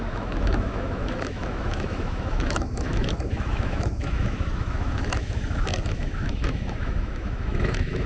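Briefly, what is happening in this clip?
Street ambience on a cobbled city street: a low, steady rumble with frequent light, irregular clicks and taps.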